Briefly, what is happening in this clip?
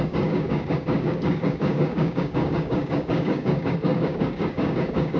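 Narrow-gauge steam train running at speed.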